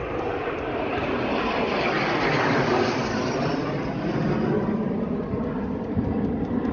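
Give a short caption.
Two Dassault/Dornier Alpha Jets, each with twin Larzac turbofans, flying past in formation.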